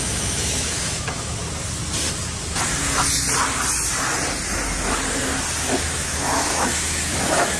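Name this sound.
water spray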